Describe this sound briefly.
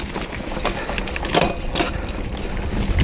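Mountain bike ridden fast down a dirt singletrack: a steady rolling rumble with sharp clicks and rattles as the bike jolts over bumps.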